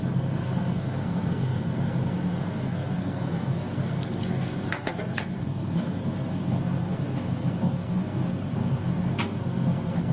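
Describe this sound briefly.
A steady low hum with a few short clicks and taps scattered through it.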